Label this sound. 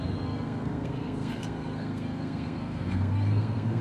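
car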